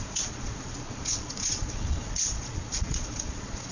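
Plastic 3x3 speed cube clicking as its layers are turned quickly in the hands during a timed solve: irregular, scattered clicks, with a sharper one near the middle.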